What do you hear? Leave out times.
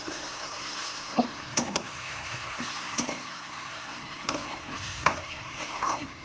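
A flat metal spatula stirring boiled banana blossom through a frying mixture in a metal wok: irregular scrapes and clicks of the spatula against the pan over a soft sizzle.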